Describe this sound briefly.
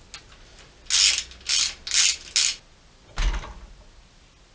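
Rear wheel of a city bike being taken out of the frame: a few clicks and four short ratcheting, rattling bursts as it is worked free of the chain and dropouts.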